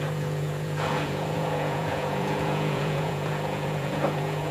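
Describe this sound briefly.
Candy washing machine's drum motor kicks in and hums steadily while the drum turns during a jeans cycle, with many light clicks and knocks from the tumbling load.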